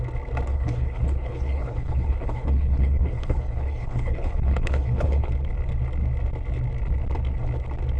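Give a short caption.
A cyclocross bicycle ridden over bumpy grass, heard through an on-board action camera: a loud, steady low rumble of wind and vibration on the microphone, with constant rattling clicks from the bike's frame and drivetrain.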